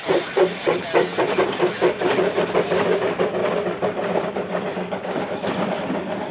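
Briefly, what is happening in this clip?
Pair of Quarry Hunslet narrow-gauge steam tank locomotives working past double-headed.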